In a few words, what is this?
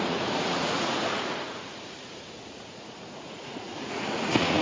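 ocean waves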